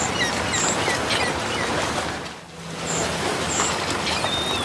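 Outdoor ambience: steady background noise with four short, high bird chirps spread through it; the noise dips briefly a little past halfway.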